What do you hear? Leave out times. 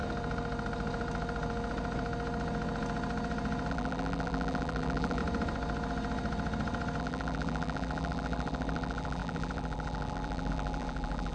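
Miele Softtronic toy washing machine running its wash cycle.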